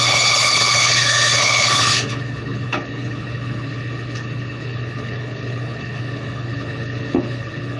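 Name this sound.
bandsaw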